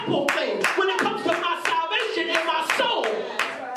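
Congregation clapping in a steady rhythm, about three claps a second, under a preacher's voice chanting in held, sung notes.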